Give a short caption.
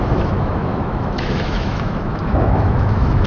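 Steady rushing noise, mostly wind buffeting the microphone, while a hooked bowfin swirls and splashes at the water's surface.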